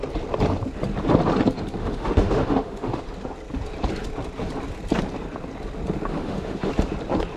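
Enduro mountain bike riding down a rough, rocky trail: tyres rolling over dirt and stones, with constant rattling and irregular knocks from the bike.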